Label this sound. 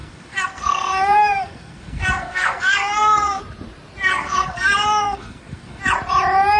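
cat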